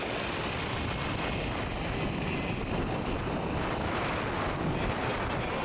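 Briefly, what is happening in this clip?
Steady rush of wind on the microphone from a moving vehicle, mixed with its road and running noise.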